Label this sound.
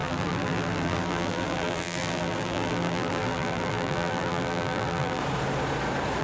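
fire truck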